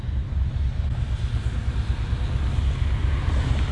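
Old-body-style pickup truck driving, heard from inside the cab: a steady low engine and road rumble with wind noise. The newly installed engine is running with a fault that the driver likens to a misfire.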